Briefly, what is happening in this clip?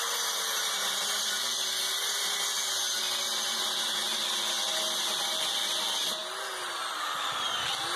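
Corded angle grinder cutting into a small steel tank.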